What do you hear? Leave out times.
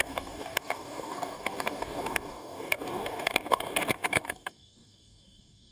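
Axial SCX10 Honcho 1/10-scale electric RC crawler driving over rough dirt and rocks, heard from a camera mounted on the truck: a running motor-and-gear sound under a dense clatter of knocks and rattles from the chassis.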